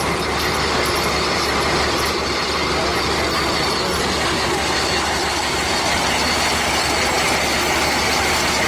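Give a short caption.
Horse-powered feed grinder running, driven by a sweep and tumbling rod: a steady, loud clattering and grinding from the mill and its drive gearing.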